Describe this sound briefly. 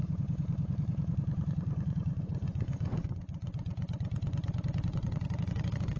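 Cruiser motorcycle engine running steadily at low road speed, heard from on the bike.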